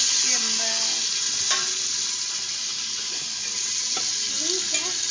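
Onions frying in oil under the lid of an aluminium cooking pot: a steady sizzling hiss that slowly fades, with a couple of light metallic clicks.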